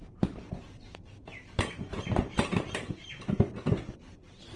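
Irregular knocks and clicks from a Yamaha MT-15's seat being handled and worked loose by hand. About eight sharp knocks, most of them bunched in the middle of the stretch.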